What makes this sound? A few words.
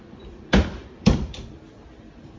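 cabinet door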